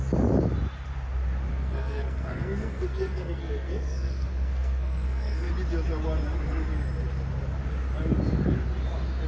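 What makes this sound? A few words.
car engine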